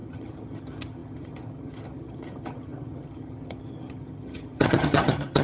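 Silicone spatula stirring thick porridge in a metal pot: a few faint taps, then about four and a half seconds in, a run of loud scraping and knocking against the pot. A steady low hum runs underneath.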